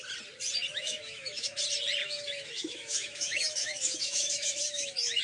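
Chorus of caged birds: doves cooing in long, steady low notes over many small birds chirping.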